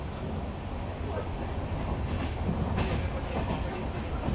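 Express passenger train running at speed, heard from a coach window: a steady, loud rumble of wheels on rail mixed with rushing air, with a few faint clicks partway through.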